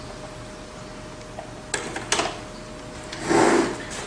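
Two light clicks about two seconds in, a quarter-second apart, from the plastic hatch parts of a 1/16 scale model tank being handled, over a faint steady tone; a short rustle near the end.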